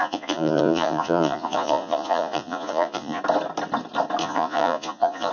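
Aquarium gravel siphon sucking water, with gravel rattling and clicking inside its clear plastic tube as the suction lifts it from the substrate; it is pulling up too much gravel.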